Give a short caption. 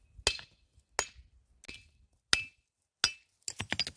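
Hatchet blade striking rock and stony ground.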